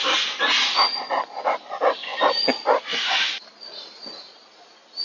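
Basset hounds in a play fight, panting and scuffling in quick bursts for about four seconds before it dies down. A bird chirps now and then in the background.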